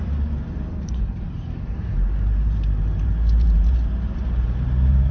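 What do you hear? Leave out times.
Car cabin noise while driving.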